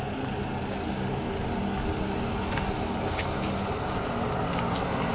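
Diesel engine of heavy earthmoving equipment running steadily, a steady hum with no change in pace.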